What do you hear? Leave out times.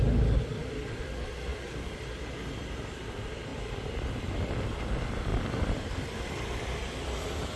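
City street ambience: a steady rumble of traffic with general outdoor city noise.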